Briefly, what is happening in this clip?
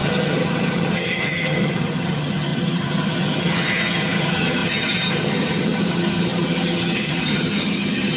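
Double-stack container freight train rolling past: a steady low rumble of wheels on rail.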